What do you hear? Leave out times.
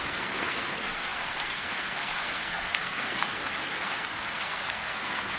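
Steady rain: an even hiss with scattered sharper drop hits.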